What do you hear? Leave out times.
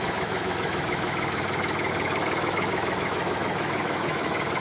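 Vehicle engine sound running steadily.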